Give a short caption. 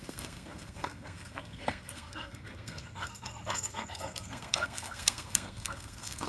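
A dog panting as it sniffs and pushes through leafy ground cover, with scattered short clicks and rustles.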